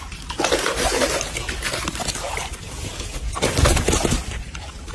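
A carp thrashing and splashing in a mesh landing net as it is scooped from the water and lifted, in irregular bursts, with the loudest flurry of splashes and slaps about four seconds in.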